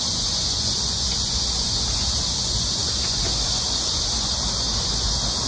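Chorus of cicadas buzzing in one steady, high-pitched drone.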